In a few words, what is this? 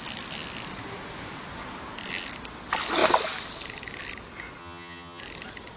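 fish splash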